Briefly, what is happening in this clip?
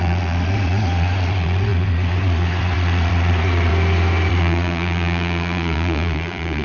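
Tracked skid steer loader's engine running steadily, its level rising and falling a little as the machine works.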